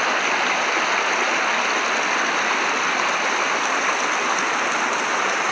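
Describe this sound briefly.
Mountain stream running over rocks: a steady, unbroken rush of water.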